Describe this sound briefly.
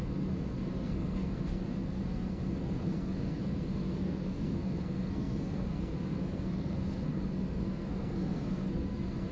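Steady cabin noise inside an Airbus A220 on the ground, its Pratt & Whitney PW1500G geared turbofans at idle: an even rumble with a steady low hum.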